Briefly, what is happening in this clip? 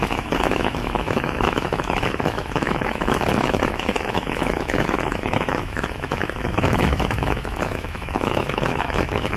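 Steady rain falling, a dense pattering of drops.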